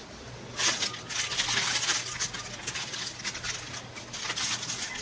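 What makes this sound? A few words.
plastic packaging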